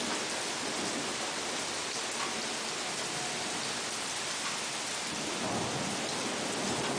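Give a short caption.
Heavy thunderstorm rain falling steadily.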